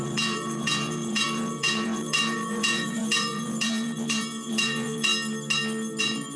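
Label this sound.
bell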